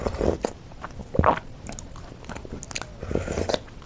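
Close-miked eating sounds: a mouthful taken from a plastic spoon, then chewing with sharp wet mouth clicks. The loudest moment comes about one and a half seconds in.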